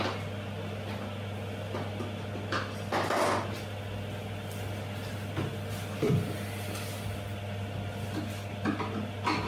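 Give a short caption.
Scattered light knocks and clicks of hand work on white kitchen wall cabinets, a screwdriver turning the screws that level them.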